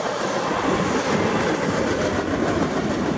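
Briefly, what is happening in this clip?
CSX freight train rolling past close by: a steady rumble of steel wheels on rail, with clickety-clack over the rail joints.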